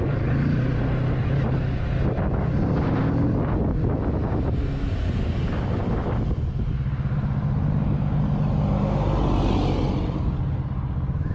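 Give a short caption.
Kawasaki Z650 motorcycle's parallel-twin engine running as the bike is ridden at low speed.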